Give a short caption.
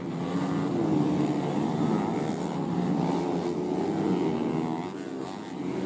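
Several underbone motorcycle engines racing together, each revving up and down in pitch over the others as the bikes accelerate through the corners.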